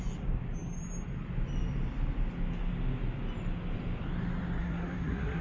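Steady low drone of the Sunflower Gold car ferry's engines, with an even rushing hiss over it.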